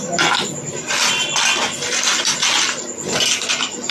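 Eating sounds: a series of short crunches and light clinks, about six in all, as crisp fried papad chips are bitten and food is handled by hand on the plates.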